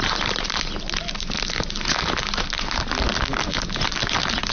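Plastic sports-card sleeves and rigid card holders crinkling and clicking as they are handled, a dense, irregular run of small crackles.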